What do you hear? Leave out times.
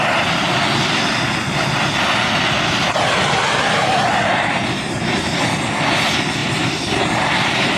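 Hand-held gas torch burning with a steady hiss as its flame heats an aluminium engine crankcase for fitting bearings.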